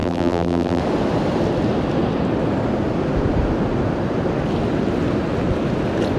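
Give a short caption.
Fast mountain creek running high and hard, a steady rush of white water over rocks.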